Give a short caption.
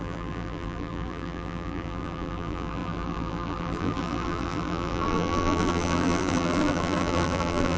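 JCB 3CX backhoe loader's diesel engine running as the backhoe digs.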